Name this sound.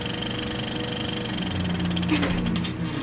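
film projector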